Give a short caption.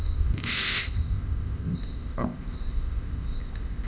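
Spinning reel buzzing in four short bursts as a hooked fish is played on a bent rod, over a steady low rumble.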